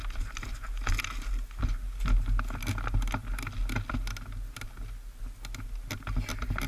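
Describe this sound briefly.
AK-style airsoft rifle firing on full auto.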